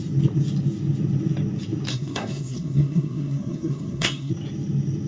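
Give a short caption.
Pandan leaves rustling and crackling as they are folded and tied into a knot by hand, with a few crisp snaps over a steady low hum.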